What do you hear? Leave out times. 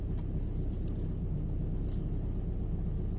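Ford Mondeo mk4's 1.8 TDCi four-cylinder diesel idling steadily after a cold start.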